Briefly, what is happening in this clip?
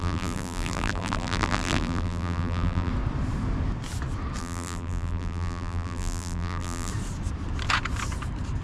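Handling noise from a long carp fishing pole held out over the water: a steady low rumble with scattered clicks and scrapes.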